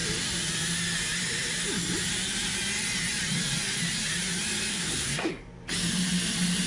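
Handheld power tool spinning a cleaning wheel, scrubbing old gasket and sealant off the engine's intake mating surface. It runs steadily, cuts off about five and a half seconds in with its pitch falling as it spins down, then starts again.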